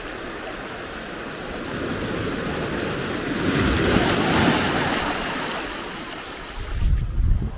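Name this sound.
wind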